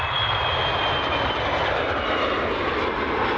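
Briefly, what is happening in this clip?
Rear-engined twin-jet business jet taking off, its turbofans at takeoff power: a loud, steady jet roar with a high whine that slowly drops in pitch as the aircraft passes and climbs away.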